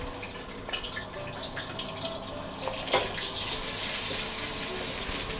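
Wok on a gas wok burner with a ladle clinking in the pan; about two seconds in, ingredients dropped into hot oil start to sizzle, a hiss that builds and holds.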